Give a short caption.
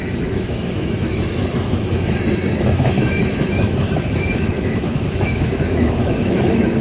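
CSX freight train's steel-wheeled coal cars rolling past close by: a steady rumble and clatter of wheels on rail, with faint high-pitched wheel squeal.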